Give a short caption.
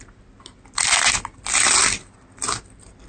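Close-miked eating of dal chawal and salad by hand: soft chewing and wet mouth clicks throughout.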